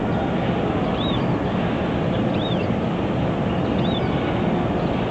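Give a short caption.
Black bulbuls at the nest.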